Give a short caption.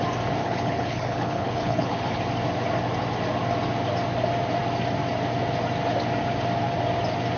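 Aquarium sump running.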